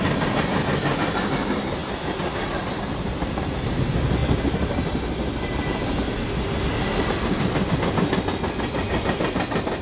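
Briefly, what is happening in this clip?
Freight train cars rolling past, their steel wheels clicking and rumbling steadily over the rails.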